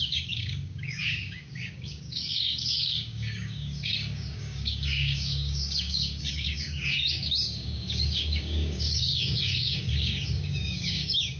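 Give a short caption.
Caged calandra lark singing a long, unbroken run of rapid, varied chirps and trills, note after note with barely a pause.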